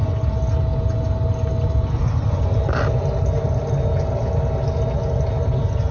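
Water pouring and trickling in a saltwater aquarium's filter area, over a steady faint hum. One short sharp sound comes about two and a half seconds in.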